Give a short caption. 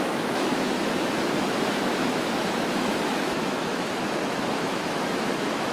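Floodwater of a rain-swollen river rushing and churning through rapids: a steady rush of water, its level and tone changing abruptly several times.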